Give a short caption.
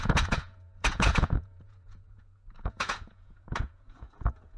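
Close-range gunfire from rifles.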